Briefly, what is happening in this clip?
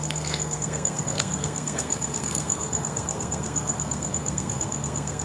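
A cricket chirping steadily, a high note pulsed in a rapid, even rhythm, over a low steady hum.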